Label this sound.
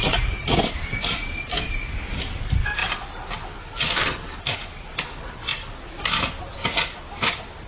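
chicken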